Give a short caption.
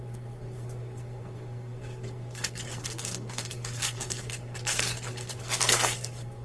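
Foil trading-card pack crinkled and torn open.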